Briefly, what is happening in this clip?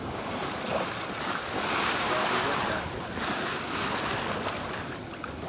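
Water rushing and splashing along the hull of a sailboat under sail, mixed with wind buffeting the microphone.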